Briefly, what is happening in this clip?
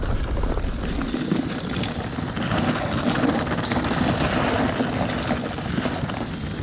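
Mountain bike riding fast downhill on a dirt trail: knobby tyres rolling and crunching over dirt and roots, with the chain and frame rattling over bumps.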